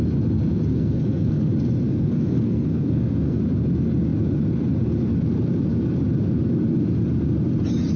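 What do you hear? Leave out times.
Steady in-flight cabin noise of a Boeing 737-800: an even low rumble of its CFM56 jet engines and the air rushing past the fuselage.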